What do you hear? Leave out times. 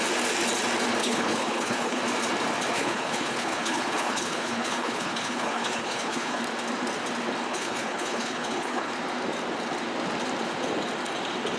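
Corail passenger coaches of a train rolling past along the platform track: a steady rumble of wheels on rails with a humming tone underneath.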